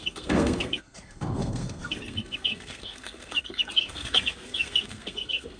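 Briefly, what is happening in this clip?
Wyandotte chicks peeping constantly, many short high peeps that fall quickly in pitch and overlap.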